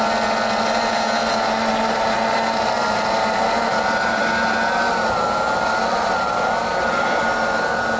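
DJI Phantom 3 quadcopter in flight, its propellers giving a steady whine whose pitch wavers slightly.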